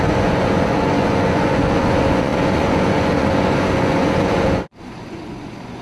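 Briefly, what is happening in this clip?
A steady loud hum with fixed tones fills the first two thirds.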